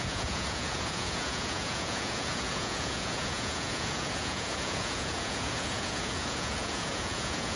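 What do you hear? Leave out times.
Waterfalls rushing, a steady wash of falling water.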